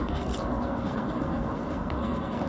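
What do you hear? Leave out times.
Plastic tip of an Apple Pencil-style stylus writing on a tablet's glass screen: a faint, irregular run of small taps and clicks as letters are formed, over a low steady hiss.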